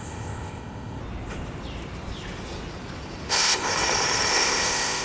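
Green colour smoke fountain firework catching with a sudden whoosh about three and a half seconds in, then hissing steadily as it pours out smoke, the hiss slowly fading.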